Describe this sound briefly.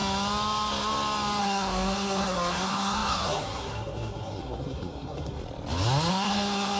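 Two-stroke chainsaw cutting palm fronds, revved up and let off again and again.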